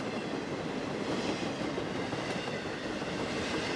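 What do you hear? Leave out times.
Double-stack container train's well cars rolling past close by: a steady noise of steel wheels on the rails, with a wavering high ring above it.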